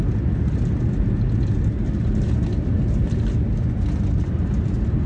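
Airliner cabin noise during the landing roll on the runway: a loud, steady low rumble from the engines, airflow and tyres heard from inside the cabin.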